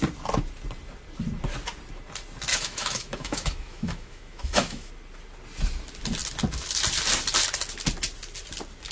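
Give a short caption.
Cardboard box and a foil trading-card pack being handled with scattered taps and clicks.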